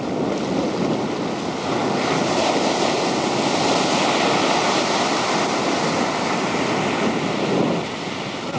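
Ocean surf breaking and washing up the beach, with wind buffeting the camcorder microphone. A wave's rush swells louder from about two seconds in and eases near the end.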